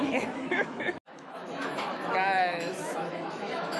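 Chatter of many diners talking in a busy restaurant, briefly cut off about a second in.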